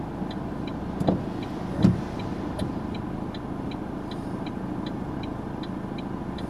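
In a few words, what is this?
bus engine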